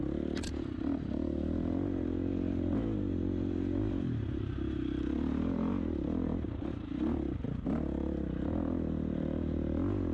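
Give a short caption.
Dirt bike engine revving up and down continuously as it is ridden along a rough singletrack trail, with clattering and knocks from the bike over roots and ruts.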